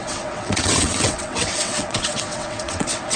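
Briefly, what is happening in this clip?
Hands handling a cardboard shipping box: rustling and scraping with scattered clicks and taps.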